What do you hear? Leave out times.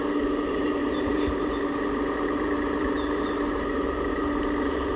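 Diesel engine sound from radio-controlled scale models' sound units running steadily. The RC Mercedes Actros truck runs first.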